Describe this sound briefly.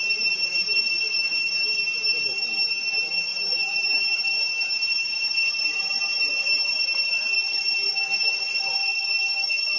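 A steady, high-pitched insect drone holding two even pitches, one above the other, without a break.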